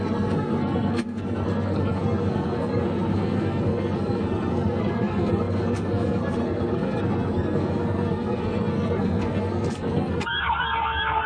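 Steady engine and running noise inside a military vehicle's crew compartment, with a sharp knock about a second in. Near the end it cuts to a rapidly warbling siren.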